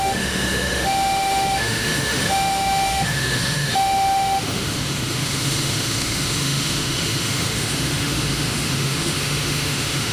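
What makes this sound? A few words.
crossing alarm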